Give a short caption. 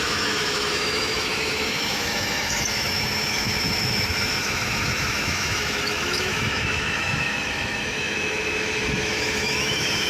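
Electric motors and hydraulic pump of RC construction models working, whining up and down in short spells.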